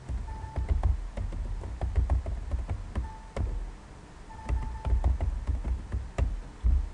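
Typing on a computer keyboard: irregular keystrokes in a few quick runs, each key with a dull thud, and short pauses between the runs.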